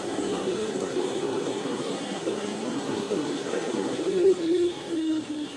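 Jointer and dust collector motors running with a steady hum. Near the end, a motor winds down with a falling pitch after being switched off.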